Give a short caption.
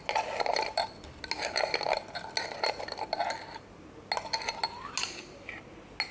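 Metal screw-top lid being twisted off a small glass jar: a sharp click as it breaks loose.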